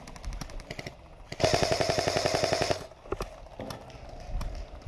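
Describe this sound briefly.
Airsoft rifle firing on full auto.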